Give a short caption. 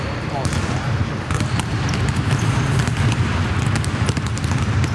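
Several basketballs bouncing on a hardwood court, irregular thuds overlapping and echoing around a large empty arena, with brief sneaker squeaks now and then and players' voices in the background.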